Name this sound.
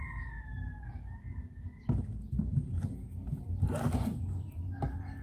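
rooster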